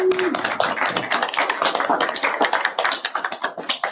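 A small group of people applauding, a dense patter of hand claps that thins out near the end.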